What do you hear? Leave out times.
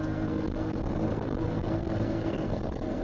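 BMW M235iR race car's turbocharged straight-six heard from inside the cockpit under race load.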